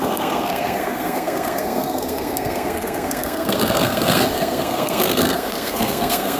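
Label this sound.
blower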